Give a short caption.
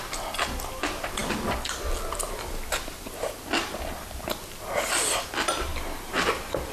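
A person chewing a mouthful of seasoned soybean sprouts (kongnamul muchim), with many small, irregular crunches.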